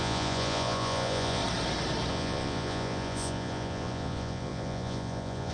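A heavy truck running along a road: a steady low engine drone under road and wind noise. Faint voices show briefly about a second in.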